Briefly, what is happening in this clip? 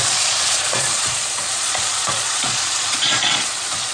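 Blended tomato sizzling as it is poured into hot oil in a stainless steel pan.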